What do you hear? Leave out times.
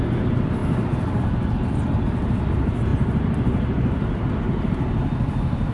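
Steady low road and engine rumble inside a car's cabin at highway speed.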